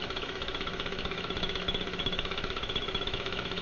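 A steady hum with an even hiss and a few fixed tones; nothing starts, stops or changes.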